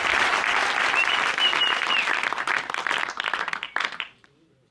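Audience applauding and cheering, with a few whistles, fading out about four seconds in.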